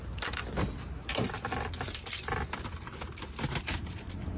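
Car keys jangling, with a few sharp clicks and knocks as the driver's door of a 1994 BMW 525i (E34) is opened and someone climbs into the seat.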